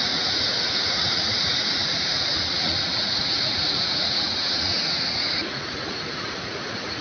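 Steady rushing hiss of water pouring down a rocky cascade. About five and a half seconds in it switches to the softer, lower rush of a muddy brown river flowing after a storm.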